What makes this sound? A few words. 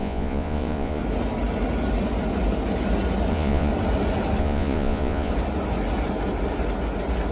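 train horn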